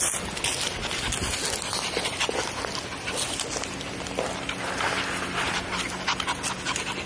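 Pomeranian puppy panting, with scattered small clicks and rustles of movement in the grass.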